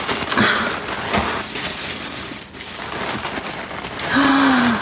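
Tissue paper rustling and crinkling as it is folded back in a gift box, with a few light clicks. Near the end comes a short breathy vocal sound.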